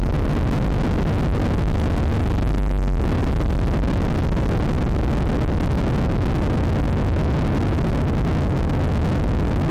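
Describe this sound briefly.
Boeing 737-800 heard from inside the cabin on its takeoff roll and lift-off: a loud, steady run of the CFM56-7B turbofans at takeoff thrust.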